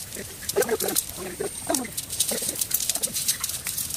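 Welded wire mesh clinking and rattling in light, sharp ticks as it is unrolled and pressed flat on the ground. Short animal calls sound faintly in the background, about one and two seconds in.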